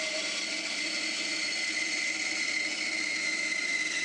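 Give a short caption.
Bandsaw running steadily, its blade cutting slowly through a thick laminated plywood blank to free the drawer of a bandsaw box. A steady hum with a thin, slightly wavering high tone over it.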